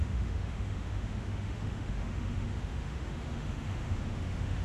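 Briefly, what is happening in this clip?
Steady rushing noise of water running and falling over artificial rocks into a garden pond, with a low, uneven wind rumble on the microphone.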